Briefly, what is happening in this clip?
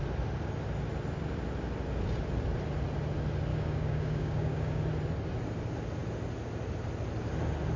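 Steady engine drone and road noise heard inside a vehicle cruising at highway speed, with a low engine hum that shifts slightly in pitch now and then.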